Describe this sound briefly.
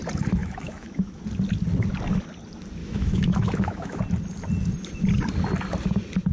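Kayak paddling: the double-bladed paddle dipping and splashing into the water stroke after stroke, with irregular knocks and drips between strokes.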